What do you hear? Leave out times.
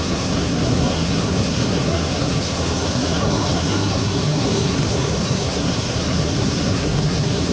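Orion 3G transit bus engine running very loud and struggling while the bus drives, heard from inside the passenger cabin as a steady low hum with a strong hiss over it. The uploader suspects a turbo problem.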